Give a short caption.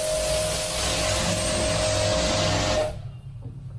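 Cheston 1800 W electric pressure washer jetting water onto bathroom floor tiles: a steady hiss with a faint whine.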